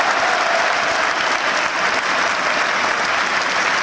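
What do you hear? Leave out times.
A large stadium crowd applauding steadily: dense, continuous clapping with no break.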